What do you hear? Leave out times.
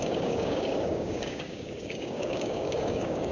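Wind rushing over a helmet camera's microphone as a Devinci Wilson downhill mountain bike descends a dirt trail at speed, with faint clicks and rattles from the bike and the trail.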